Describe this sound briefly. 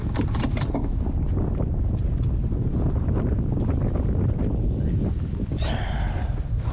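Wind buffeting the microphone.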